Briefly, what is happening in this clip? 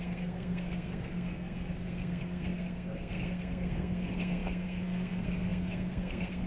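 Engine and road noise heard from inside a moving road vehicle: a steady engine drone over a loud rumble of tyres and wind.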